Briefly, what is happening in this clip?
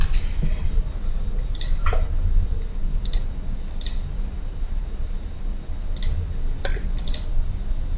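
Computer mouse clicks and a few keystrokes at irregular intervals, over a low steady hum.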